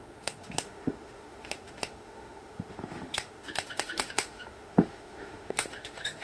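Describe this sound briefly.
A series of sharp, irregular clicks and ticks.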